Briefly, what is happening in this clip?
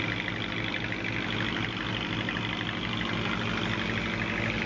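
Diesel engine of a river express boat idling steadily, a loud hum of several steady tones.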